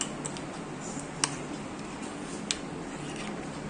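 A spoon stirring thick custard with grapes and nuts in a glass bowl, clinking lightly against the glass several times at uneven intervals, the sharpest clink about one and a half seconds in, over a faint steady hum.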